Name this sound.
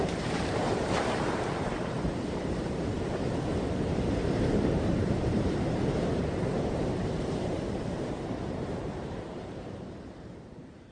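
bell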